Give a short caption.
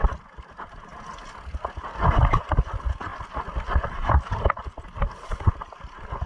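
Mountain bike clattering over a rough trail: a dense, irregular run of knocks and rattles from the bike.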